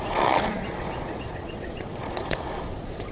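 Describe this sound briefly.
Sharp clicks of a baitcasting rod and reel being handled.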